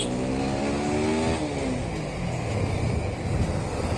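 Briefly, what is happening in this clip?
Motorcycle engine pulling away under throttle.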